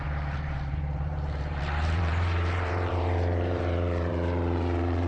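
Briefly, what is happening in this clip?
Single-engine propeller aircraft's piston engine running at high power as it climbs out towing an advertising banner.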